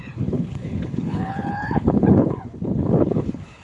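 Shouting voices on a football pitch, with one drawn-out high call about one and a half seconds in.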